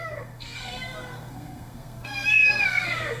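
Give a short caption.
Cats and kittens meowing, about six separate meows, most falling in pitch.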